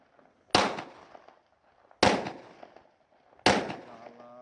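Pistol fired into the air three times, about a second and a half apart, each shot a sharp crack with a short echoing tail.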